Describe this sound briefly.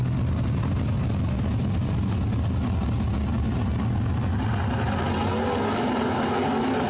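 A field of winged sprint cars' V8 engines running low and slow at pace.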